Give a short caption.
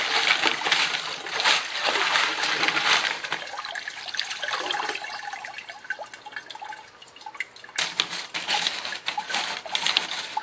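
Water poured from a plastic jug splashing over tumbled rocks and ceramic tumbling media in a mesh sieve and draining into a bucket below, as the wet rocks are rinsed of grit slurry after a 120/220 silicon carbide stage. The pour comes in surges.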